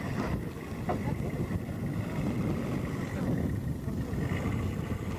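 Toyota off-roader's engine running at low revs as it crawls through deep dirt ruts, with wind rumbling on the microphone.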